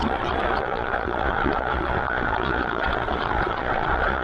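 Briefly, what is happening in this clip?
Steady sound of moving water in a creek, with a few short ticks scattered on top.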